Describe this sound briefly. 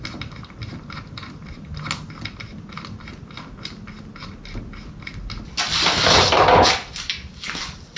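Small metal clicks and clinks of engine parts being handled as the cylinder head of a Predator 212 Hemi engine is fitted to the block and its head bolts are set in place.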